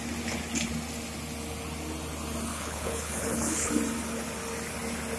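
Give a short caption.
Komatsu PC200 excavator's diesel engine running steadily under load as the boom raises a full bucket of gravel and swings it toward the truck, with a couple of faint knocks from the machine.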